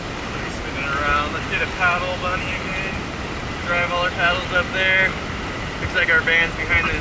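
Indistinct voices of people talking in the raft over the steady rush of fast river water.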